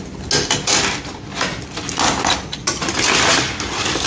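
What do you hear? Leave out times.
Plastic toy train pieces being handled.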